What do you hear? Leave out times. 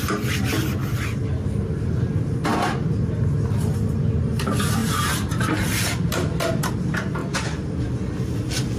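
A steel flat-top grill being scraped and scrubbed.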